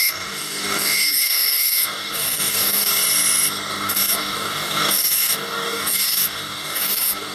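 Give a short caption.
Electric bench grinder running with a steady hum while a small metal carburettor throttle slide is pressed against the spinning wheel in repeated short strokes, each giving a harsh grinding rasp as the slide is ground shorter.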